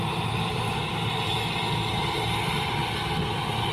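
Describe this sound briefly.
New Holland 1545 rice combine harvester running steadily at work in the paddy.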